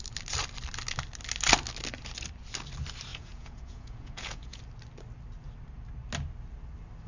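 A foil trading-card pack, 2020 Chronicles Football, being torn open, its wrapper crinkling in dense crackles with a sharp snap about one and a half seconds in. After that the rustles and clicks thin out as the stack of cards is pulled free and handled, with one more snap near the end.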